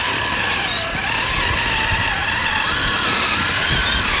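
Scale RC rock crawler's electric motor and geared drivetrain whining as it crawls over rock, the whine's pitch wandering up and down with the throttle.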